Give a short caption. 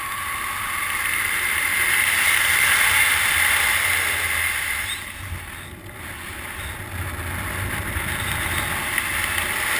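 Wind rushing and buffeting over the camera's microphone during a tandem skydive descent.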